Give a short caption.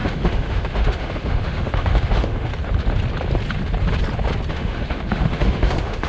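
Mountain bike ridden down a rough dirt trail, heard from a handlebar-mounted camera: a continuous low rumble and wind buffeting, with constant clicking and rattling of the bike over the bumpy ground.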